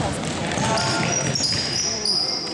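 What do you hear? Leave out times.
Basketball being dribbled on a hardwood gym floor.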